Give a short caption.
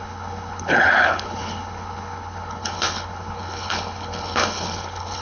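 A person takes a draw on a mechanical-mod vape with a rebuildable dripping atomiser.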